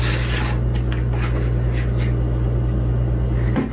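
A steady low hum, with faint scraping and light clicks of a plastic measuring cup scooping and levelling flour in a bowl.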